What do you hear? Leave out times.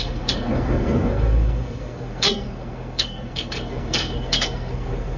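Fishing boat's engine running steadily with a low hum.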